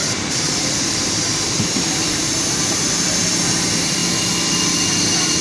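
Serkon MC50 automatic CNC fabric cutter running: a loud, steady mechanical whir with a high hiss from the machine as its cutting head works across the table.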